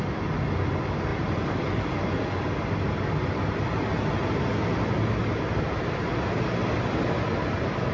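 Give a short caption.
SBB Bombardier double-deck electric train running in along an underground station platform: a steady rumble of wheels and running gear, echoing in the enclosed station.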